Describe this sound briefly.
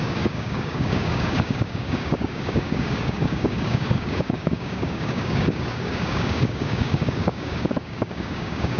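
Steady rushing wind and road noise from a moving vehicle, with frequent irregular buffeting on the microphone.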